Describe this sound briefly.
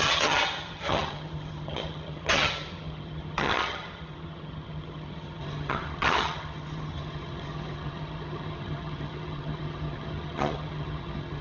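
Luxury vinyl planks being cut on a plank cutter and handled.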